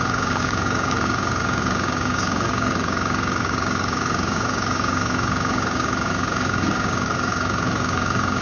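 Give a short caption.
Air compressor supplying a Sherwood M410 flame photometer, running with a steady hum and a held tone.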